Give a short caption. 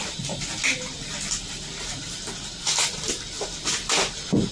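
Hands handling a studio monitor's cables and plastic packaging: a string of short, sharp clicks and crinkles.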